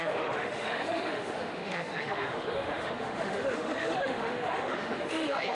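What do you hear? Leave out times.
Crowd chatter: many people talking at once in overlapping conversations, a steady murmur of voices with no single speaker standing out.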